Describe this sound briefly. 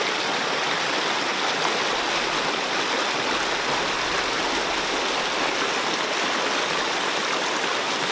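A fast stream rushing over rocks, a steady even rush of water.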